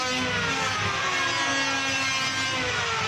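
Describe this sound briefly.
Electric hand planer's motor whining loudly.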